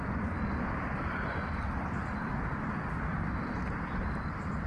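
Steady outdoor background noise, a low rumble with a hiss above it and no distinct events.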